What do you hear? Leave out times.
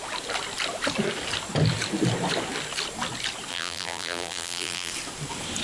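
Small boat on calm water: light splashing and scattered sharp clicks and knocks.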